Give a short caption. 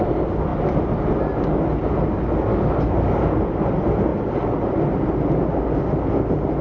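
Running noise of an Osaka Metro 66 series train heard from inside the car: a steady rumble of wheels on rail with a few faint clicks. It is running slowly under a speed restriction after heavy rain.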